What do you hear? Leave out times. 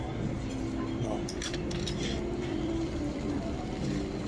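A few light clicks of wooden chopsticks against a bowl as food is picked up, over a steady low background of voices and hum.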